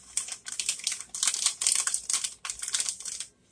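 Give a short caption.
Plastic bag of shredded cheese crinkling as a hand reaches in and sprinkles cheese over pasta.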